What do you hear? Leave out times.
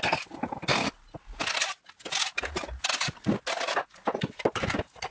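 Hammer blows and taps on rusty sewing-machine parts clamped in a vise, mixed with short bursts of metal scraping and rattling. They come in an irregular run of sharp knocks.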